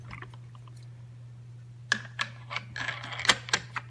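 Clicks and clinks of small metal parts being handled as a cutting wheel and its flange nut are fitted onto an angle grinder's spindle: one tap at the start, then a run of sharp taps with a brief rattle about three seconds in.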